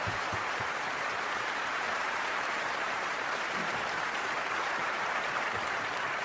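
Audience applauding steadily and at length, dying down near the end.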